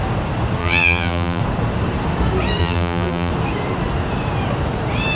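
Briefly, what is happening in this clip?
Kitten mewing over and over.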